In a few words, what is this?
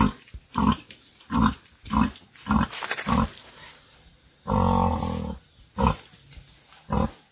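pig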